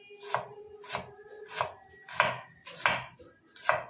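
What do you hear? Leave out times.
Kitchen knife chopping a red onion on a wooden cutting board.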